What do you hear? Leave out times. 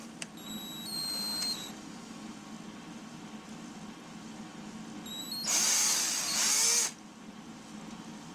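Handheld power drill with a 1/16-inch bit.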